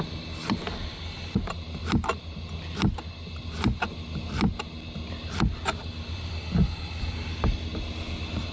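Kitchen knife slicing through zucchini and yellow squash, each cut ending in a sharp tap on a plastic cutting board, roughly once a second. A steady low hum underneath.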